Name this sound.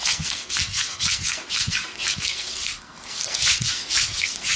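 skin rubbing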